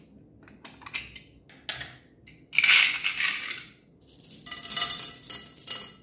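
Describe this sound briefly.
A small plastic bag of beads crinkling as it is handled and pulled open.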